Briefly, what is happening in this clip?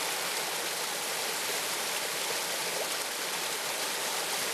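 Shallow stream water flowing and swirling past a tree trunk standing in the current: a steady, even rush of water.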